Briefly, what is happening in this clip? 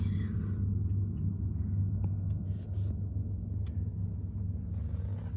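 Truck engine idling, a steady low rumble heard from inside the cab, with a few faint clicks.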